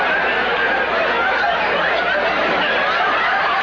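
A studio audience and cast laughing together in one long, unbroken laugh at a steady level.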